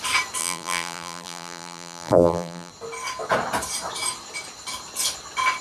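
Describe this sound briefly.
Scattered clinks and knocks of kitchen pots and metal utensils.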